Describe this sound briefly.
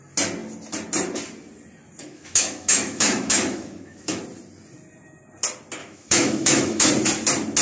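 Sheet-steel cabinet panels being struck to knock them together during assembly.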